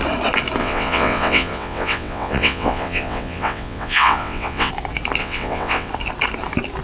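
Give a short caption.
Close-miked eating of whipped-cream chocolate sponge cake.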